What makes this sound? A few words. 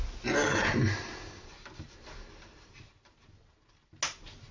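breath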